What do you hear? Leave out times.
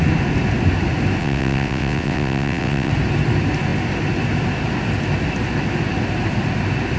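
Thunderstorm.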